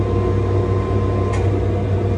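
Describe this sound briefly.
Steady low hum of cement-loading machinery on a ship's deck.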